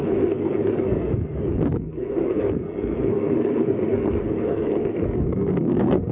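Muffled, steady drone of a boat's engine heard through a camera held underwater. Near the end comes a brief burst of rushing, splashing water.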